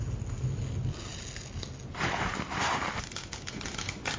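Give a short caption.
Close-up crackling, tapping and clicking from skincare products and their containers being handled. The densest, loudest crackling comes early on, with scattered sharp clicks after it.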